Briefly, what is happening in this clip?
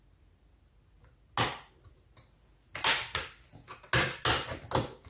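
Laptop keyboard being pushed and pried up out of an HP ProBook 450 G5 top case.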